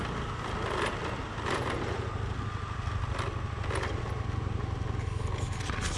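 Motor scooter running steadily along a rough dirt track, with a low continuous drone and several short clattering knocks as it rides over bumps.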